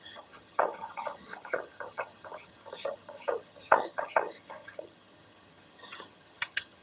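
Pozidriv screwdriver driving a 20 mm screw through a plastic pipe clip into wood: faint, irregular creaking clicks as the screw turns, then two sharp clicks near the end.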